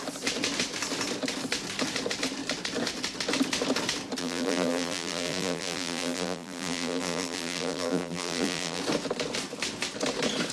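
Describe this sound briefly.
Teleprinter clattering rapidly as it prints a message onto paper tape, with a steady hum underneath and a few brief pauses in the clatter.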